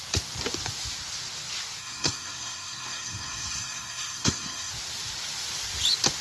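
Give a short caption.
A pick striking hard ground while digging a pit.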